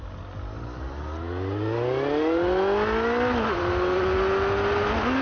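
Suzuki Bandit 1200S inline-four engine accelerating, its pitch rising steadily for about three seconds, then dropping sharply at an upshift and holding steady, with a short rise and fall near the end. Road and wind noise build as speed picks up.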